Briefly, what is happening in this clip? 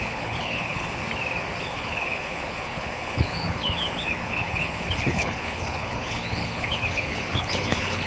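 Steady background hiss with many faint short high chirps scattered through it and a few soft clicks.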